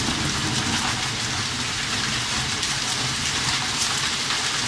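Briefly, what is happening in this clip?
Hailstorm: heavy rain and hail pelting a garden, a steady loud hiss dotted with many sharp ticks of stones striking.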